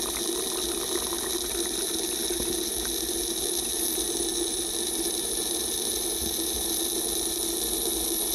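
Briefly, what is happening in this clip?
Steady rushing water inside the water-filled pressure chamber.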